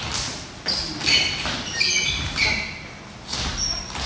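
Dancers' sneakers squeaking and feet thudding on a hard hall floor during a group dance run-through, with many short, high squeaks scattered through it.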